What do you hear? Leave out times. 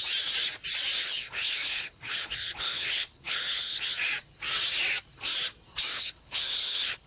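Recorded mongoose (garangan) lure call: harsh, high-pitched calls repeated over and over with only short breaks between them, a call played to draw mongooses in.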